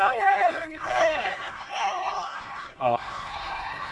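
Spectators shouting and cheering for a runner, their voices raised and drawn out, with crowd noise behind. There is a sharp break about three seconds in.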